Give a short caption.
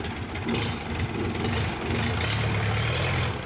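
Rusty inboard engine of a canal barge, with a short unmuffled exhaust stub, running steadily as it drives the barge along.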